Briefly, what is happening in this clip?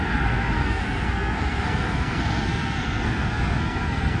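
Steady noise of heavy traffic on a major multi-lane avenue, cars and trucks passing in a continuous stream.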